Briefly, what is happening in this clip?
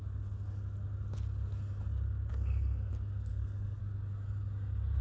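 Steady low rumble of background room noise, with a few faint clicks of clothes hangers as garments on hangers are held up and shifted around.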